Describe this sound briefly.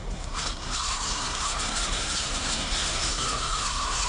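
Large fixed-spool beachcasting reel being wound in, a steady whirring hiss whose pitch wavers slowly up and down.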